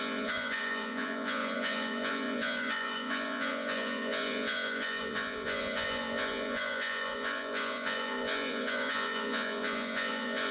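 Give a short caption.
Three church bells tuned A3, B3 and C-sharp4 ringing in a quick, continuous festive peal for the noon ringing.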